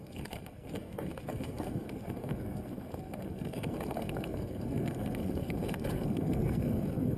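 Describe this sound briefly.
Wind rumbling on the microphone and knobby tyres rolling over a dirt forest trail during a fast mountain-bike descent, with occasional sharp knocks and rattles from the Specialized Stumpjumper as it hits bumps.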